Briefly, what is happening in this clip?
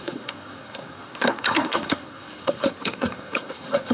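Metal tools and engine parts being handled on a workbench: rapid runs of metallic clicking and clattering in several bursts.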